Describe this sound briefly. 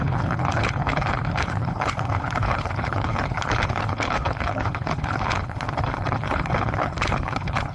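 Steady wind noise buffeting the microphone of a bicycle-mounted camera while riding, with frequent small knocks and rattles as the bike rolls over a rough dirt trail.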